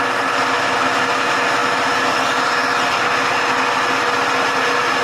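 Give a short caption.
Metal lathe running under cut, taking a final finishing pass on a turned workpiece.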